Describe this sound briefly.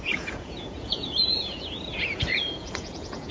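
Several songbirds singing faintly at dawn: many short chirps and trills, busiest through the first two-thirds and thinning out later, over a faint steady background hiss.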